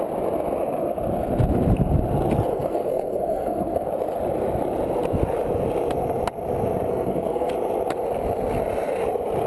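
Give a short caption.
Skateboard wheels rolling steadily over asphalt and concrete, with a few faint clicks over cracks and joints.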